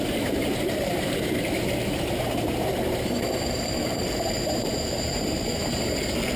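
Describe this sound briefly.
Water running and gurgling in a rock-pool water feature, a steady wash of sound.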